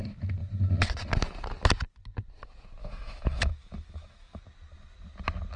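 Low rumbling handling and wind noise on a handheld action camera's microphone, with clusters of loud knocks and clicks about half a second in and again near the middle and toward the end.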